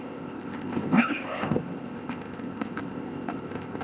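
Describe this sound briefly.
Car driving slowly, heard from inside the cabin as a steady running noise. Scattered light ticks run through it.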